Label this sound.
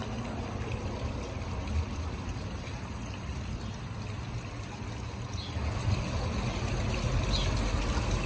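garden fountain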